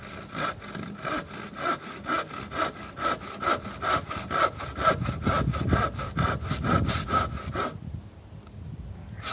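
Long hand saw cutting into a hewn timber beam, starting the angled kerf for a notch, with quick, even back-and-forth strokes, three or four a second. The strokes stop shortly before the end.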